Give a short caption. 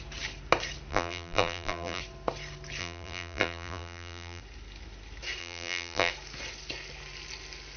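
A wooden spatula stirs and scrapes bay leaves and black peppercorns around a steel pot of hot oil, with repeated sharp clicks and taps against the metal.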